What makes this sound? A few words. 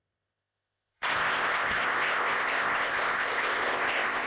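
applause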